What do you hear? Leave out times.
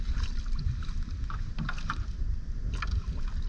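Sea water sloshing and gurgling against the hull of a small outrigger boat, with wind on the microphone. Irregular small knocks and splashes come through as a fishing net is worked over the side.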